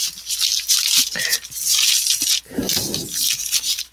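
Paper rustling and scraping under a hand moving across a sheet of lined notebook paper, in a series of short scratchy bursts.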